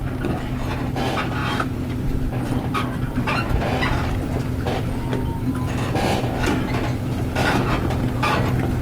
Marina, Red Bridge State Recreation Area, Amboy, IN, USA - Boats docked at the marina, Red Bridge State Recreation Area
Boats docked at the marina, Red Bridge State Recreation Area. Recorded using a Zoom H1n recorder. Part of an Indiana Arts in the Parks Soundscape workshop sponsored by the Indiana Arts Commission and the Indiana Department of Natural Resources.